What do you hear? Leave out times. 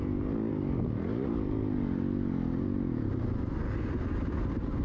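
Yamaha YZ450FX's 450 cc single-cylinder four-stroke engine revving up and down as the dirt bike is ridden around a motocross track. The pitch rises and falls again and again with throttle and gear changes.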